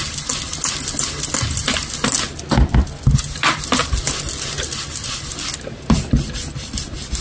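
Ink blending brush being dabbed and swirled over a stencil mask on paper: a soft, scratchy patter of bristles on the paper, with a few dull taps a little before three seconds in and again around six seconds.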